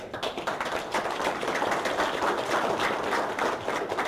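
Audience applauding, many hands clapping at once, building over the first second.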